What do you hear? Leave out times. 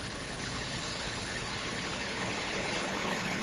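Automatic car wash heard from inside the car cabin.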